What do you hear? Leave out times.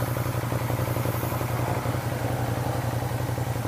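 Ducati Monster's stock V-twin idling steadily at a standstill, with an even low thrum and no revving.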